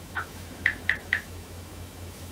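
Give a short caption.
Smartphone on-screen keyboard clicking faintly as a password is typed.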